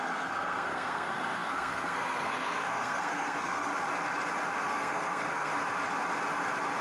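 Manual centre lathe running while a facing tool cuts across the end of a metal bar spinning in the chuck, making a steady, even machine noise.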